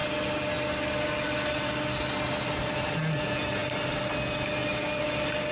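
Jones & Shipman 1078 cylindrical grinder running, a steady whir from its motors with a few constant hum tones, and one faint click about three and a half seconds in.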